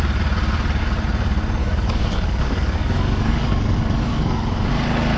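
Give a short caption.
Motorcycle engine running steadily as the bike is ridden along.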